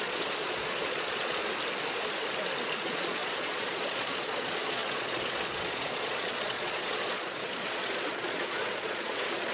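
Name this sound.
water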